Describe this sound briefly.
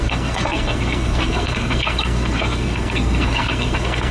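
Soft chewing of king crab meat, with a few sharp clicks scattered through.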